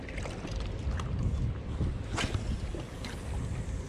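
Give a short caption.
Wind buffeting an action camera's microphone: a steady low rumble.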